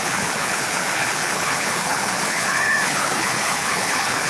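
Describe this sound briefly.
Steady rush of splashing water from a pool fountain.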